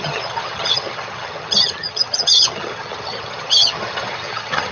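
Small birds chirping: about five short high chirps at uneven intervals, over a steady hiss.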